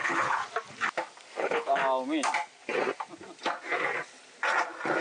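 A long-handled stirrer scraping and churning through beef and peas in gravy in a large metal cauldron, in repeated strokes, with the food sizzling in the pot.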